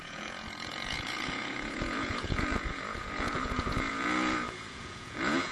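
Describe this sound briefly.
Motocross dirt bike engine heard from the rider's helmet camera, its revs rising and falling over the track.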